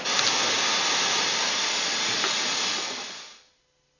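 Loud, steady white-noise hiss that switches on abruptly and fades out near the end: courtroom masking noise covering a bench conference.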